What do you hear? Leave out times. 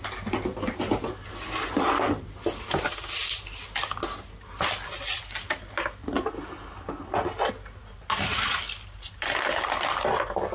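Shredded paper filler rustling and crinkling as hands scatter it into a paper-lined cardboard box.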